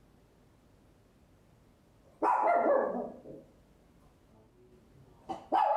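Papillon barking very loud, two sharp barks about three seconds apart: one about two and a half seconds in, the other near the end.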